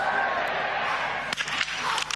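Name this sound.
rifle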